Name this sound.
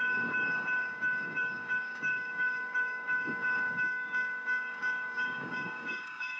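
crossing bell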